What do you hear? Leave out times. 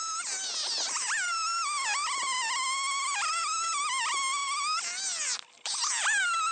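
Homelite XL two-stroke chainsaw cutting through logs, sped up with the time-lapse so it sounds as a high, buzzing whine. The pitch dips and wavers as the chain bites into the wood and jumps up between cuts.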